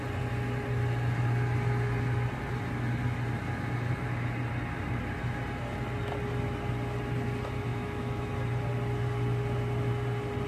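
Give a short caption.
Steady machine hum: a constant low drone with a fainter steady whine above it, unchanging throughout.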